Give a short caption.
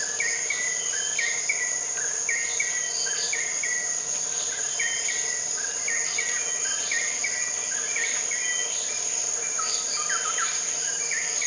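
Tropical forest insect chorus: a steady high-pitched drone.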